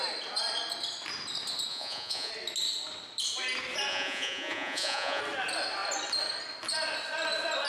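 Basketball dribbled and bouncing on a hardwood gym floor, with sneakers squeaking and players' voices calling out, all echoing in a large gym.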